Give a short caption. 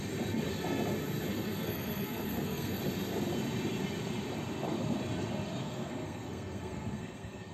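LHB passenger coaches of an express train rolling past on the rails with a heavy, steady rumble of wheels on track.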